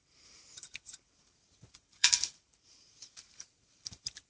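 Light metallic clicks and ticks of small unit-injector parts being handled by hand at the follower and spring while the C clip is being fitted, with the sharpest click about two seconds in.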